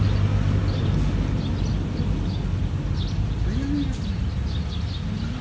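Small birds chirping repeatedly over a steady low rumble of outdoor background noise.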